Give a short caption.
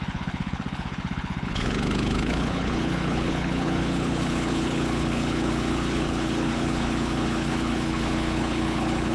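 Woodland Mills HM130Max sawmill's gas engine running steadily.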